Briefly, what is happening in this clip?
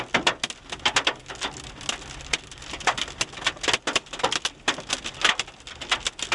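Hail and rain pelting a car's roof and windshield, heard from inside the cabin.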